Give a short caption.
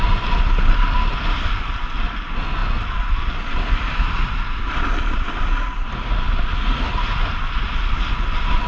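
Wind rushing over the microphone with the rasp of a snowboard sliding and carving over groomed snow: a steady, fluctuating rush with a deep rumble and a thin steady whistle above it.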